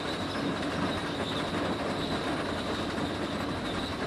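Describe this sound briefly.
Tesmec 1475 rock saw trencher cutting through rock: a loud, steady grinding clatter from its toothed digging chain working the rock, with a steady high-pitched metallic whine over it.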